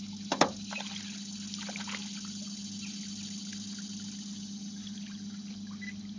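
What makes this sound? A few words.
boat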